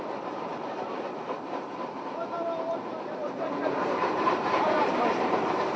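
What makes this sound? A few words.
truck engine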